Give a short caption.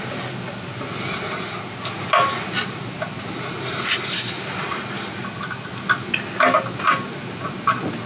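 Scattered metallic clinks, clicks and knocks of hand tools and small parts being handled at irregular intervals.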